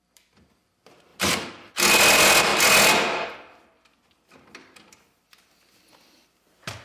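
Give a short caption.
Cordless impact wrench run in a series of rattling bursts.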